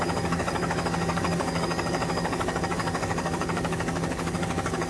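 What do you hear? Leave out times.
Helicopter running steadily, heard from aboard: a constant low engine and rotor drone with a fast, dense pulsing.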